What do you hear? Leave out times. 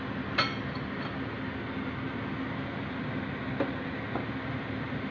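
Kitchen cooking scene with a steady low hum and hiss throughout.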